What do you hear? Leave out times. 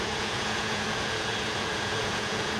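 A Keihin-Tohoku Line electric commuter train running past, heard as a steady noise with a faint steady hum through it.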